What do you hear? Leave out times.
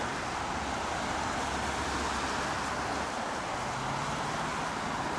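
Steady background noise.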